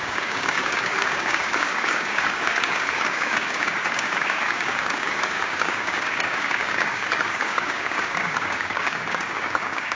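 Audience applauding: dense, steady clapping from many hands that starts abruptly and fades out near the end.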